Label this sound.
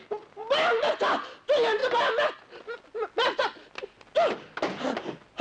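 human voice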